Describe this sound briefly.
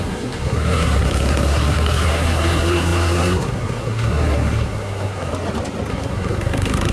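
Tractor diesel engine running under way, its note rising and falling as the throttle changes.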